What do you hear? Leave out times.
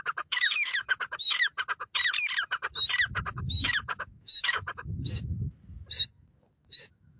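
Grey francolin calling.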